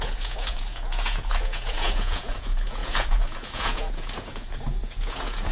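Foil wrapper of a trading-card pack being torn open and crinkled by hand: an irregular run of sharp crackles.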